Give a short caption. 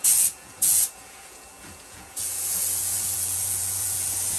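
Handheld compressed-air blow gun giving short hissing blasts: three quick bursts.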